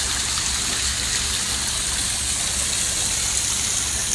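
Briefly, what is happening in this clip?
Thermal spring water spilling in a cascade over an encrusted terrace wall into the pool below, giving a steady rushing splash.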